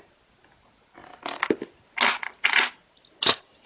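Plastic toy playset pieces being handled. A few short scraping rustles and clatters follow a quiet start, with a sharp click about three and a half seconds in.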